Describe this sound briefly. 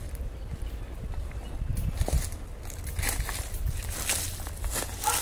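Hands scooping and pressing loose garden soil around a seedling, with small rustles and clicks and a low rumble of wind on the microphone.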